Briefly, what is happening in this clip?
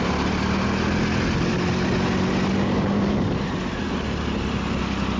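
Triumph Sprint ST 1050's three-cylinder engine running under way over a steady rush of wind and road noise.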